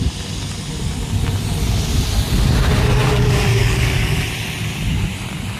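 A vehicle passing on a nearby road, its noise swelling to a peak about three seconds in and fading again, over a low wind rumble on the microphone.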